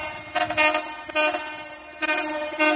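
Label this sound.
train horn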